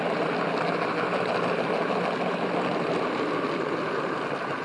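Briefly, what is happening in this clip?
Model train rolling along its track, a steady rumble and motor hum picked up by a camera riding on a flatbed car.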